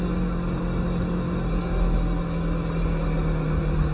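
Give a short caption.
Aprilia Tuono motorcycle engine running under way.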